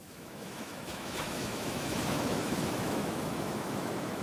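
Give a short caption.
Small ocean waves breaking and washing up a sandy beach, the surf swelling and easing in slow surges.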